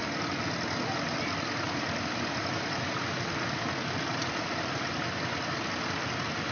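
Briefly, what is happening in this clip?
Tractor engine running steadily under load while pulling a mounted plough through stubble.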